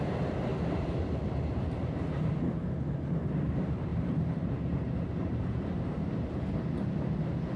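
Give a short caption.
New York City subway N train running at speed, heard from inside the car: a steady, loud rumble of wheels on rails.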